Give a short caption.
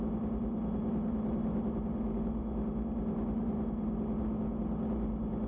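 Engine-room noise of diesel engines running: a loud, steady drone with a strong low hum and an even pulsing beat, unchanging throughout.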